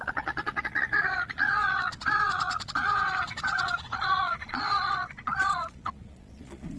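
White-breasted waterhen calling: a rising opening note, then about a dozen identical repeated calls, a little over two a second, stopping about six seconds in.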